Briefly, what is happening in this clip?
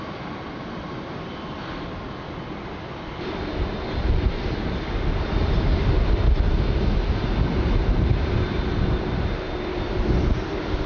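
McDonnell Douglas MD-11 freighter's three jet engines running on the runway.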